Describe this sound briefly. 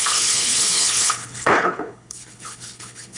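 Spray-butter bottle spraying onto an open hand.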